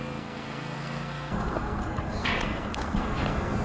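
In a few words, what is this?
lawn mower engine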